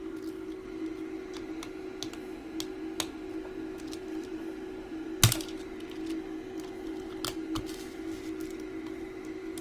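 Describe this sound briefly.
Mechanical keyboard switches clicking and rattling as they are pulled out of the keyboard plate and added to a pile.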